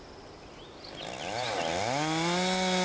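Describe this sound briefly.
Chainsaw running at high, steady revs while it cuts along a log in a guide frame.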